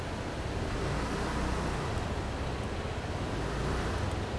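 Steady low rumble of vehicle traffic and engines, with no single sound standing out.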